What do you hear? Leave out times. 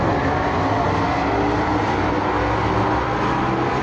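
A field of dirt-track modified race cars racing, their engines at full throttle blending into a loud, steady drone, with the pitch rising and falling as cars pass.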